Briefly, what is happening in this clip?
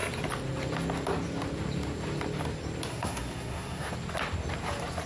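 Small metal alligator clips and test leads being handled and clipped together while hooking a solar panel up to a multimeter: a few scattered sharp clicks and taps over a steady low background.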